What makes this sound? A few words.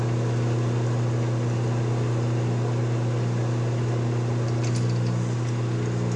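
lathe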